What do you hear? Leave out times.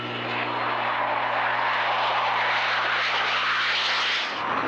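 F-15 Eagle jet fighter taking off on afterburner.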